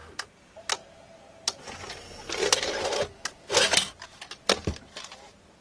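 Sharp VC381 VCR's tape mechanism working: a steady hum stops about half a second in, then come several sharp clicks and a run of short whirring, clattering bursts as the deck changes mode.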